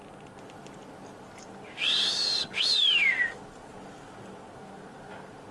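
A person's two-part wolf whistle about one and a half seconds in: a short, slightly rising whistle, then a longer one sliding down in pitch, in admiration.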